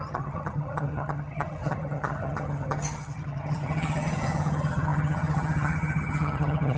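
Outdoor ambience with scattered light clicks and knocks. From about halfway in, a motor vehicle engine runs with a steady low pulse and grows louder.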